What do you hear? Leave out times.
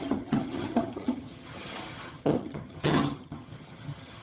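Items being handled in an open suitcase: a run of soft knocks, clunks and rustling.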